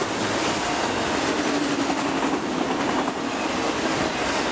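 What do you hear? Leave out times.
Freight train passing a grade crossing.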